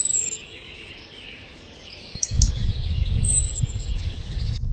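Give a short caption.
Birds chirping in a forest, a few short high falling chirps over a steady high-pitched chorus.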